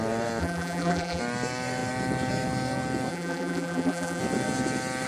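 Motor of a radio-controlled model plane running at part throttle while held for a hand launch: a steady whine whose pitch climbs over the first couple of seconds and then holds.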